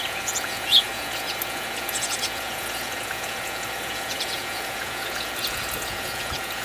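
Steady outdoor background hiss with a few faint, short bird chirps, the clearest about half a second in.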